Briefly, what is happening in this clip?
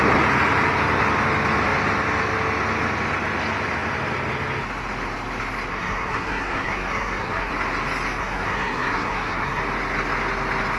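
CAT 14G motor grader's diesel engine running under load as the machine works close by, its blade dragging and spreading crushed gravel in a dense, rushing noise.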